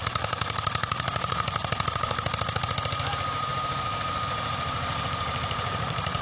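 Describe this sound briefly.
Eicher 242 tractor's diesel engine running hard under load while hauling a trailer, a fast, steady, loud chugging with no let-up.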